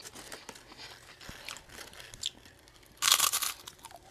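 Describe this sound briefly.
A person chewing a hero sandwich on a long roll with the mouth close to the microphone, with several crunchy bites into the bread.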